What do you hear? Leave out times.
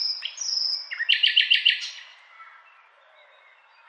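Nightingale singing.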